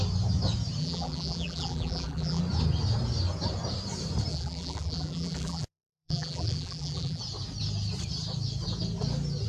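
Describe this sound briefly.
Chickens clucking over a steady high-pitched chirring.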